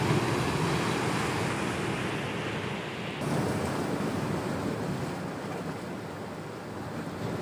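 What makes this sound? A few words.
ocean waves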